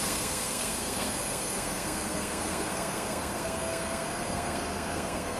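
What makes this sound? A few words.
electric locomotive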